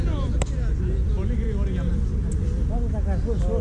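People talking over a steady low rumble, with one sharp knock about half a second in.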